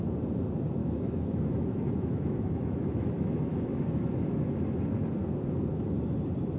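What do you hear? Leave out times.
Steady cabin noise of a jet airliner in flight: an unbroken, low drone of engines and rushing air heard inside the cabin.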